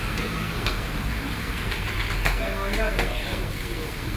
Beitou, Taipei - Motorcycle repair shop